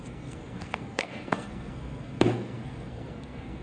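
Kitchen things being handled on a wooden board: three sharp knocks, the last and loudest a dull thud about two and a half seconds in.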